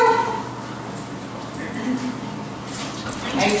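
A German Shepherd gives one short, high whine at the very start. A person talks and laughs near the end.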